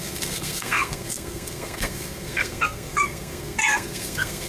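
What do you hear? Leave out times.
Young puppies whimpering and yipping in many short, high-pitched cries, some bending up or down in pitch, with small scratches and clicks from their claws on the plastic tub. A faint steady hum runs underneath.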